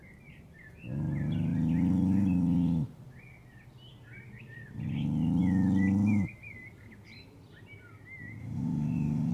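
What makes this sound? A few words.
dog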